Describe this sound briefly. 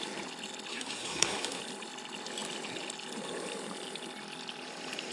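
A boat's pump sending a steady stream of water out over the side, splashing into the river, with a faint steady pump hum. A few light clicks.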